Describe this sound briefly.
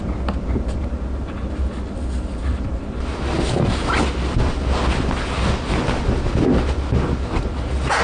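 Fabric rustling and swishing as a cloth cover is pulled and tugged over a foam sofa seat cushion.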